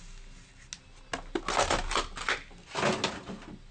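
Wrapped trading-card packs being handled and set down in stacks on a table: a few short rustles and taps, in two clusters about one and a half and three seconds in.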